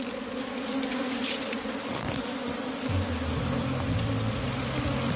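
Honey bee colony buzzing steadily around its exposed comb, with a deeper hum joining about two and a half seconds in.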